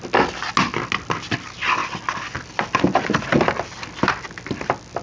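Paper crackling and rustling as a paperback picture book is opened and its cover turned back to the first page, a quick run of sharp crackles and taps that dies away near the end.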